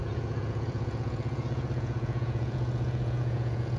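A 1980s square-body pickup's engine running hard at a steady high pitch under heavy load as it drags a weight-transfer pulling sled, growing slightly louder as the pull goes on.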